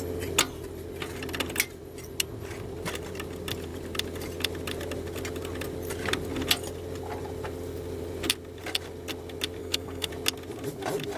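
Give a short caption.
Metal hand tools clicking and clinking against fuel hose clamps and fittings under a car while the fuel hoses are undone, in many scattered sharp clicks. A steady hum runs underneath.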